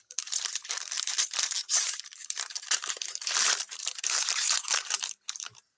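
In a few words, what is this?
foil wrapper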